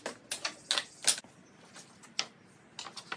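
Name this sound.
drill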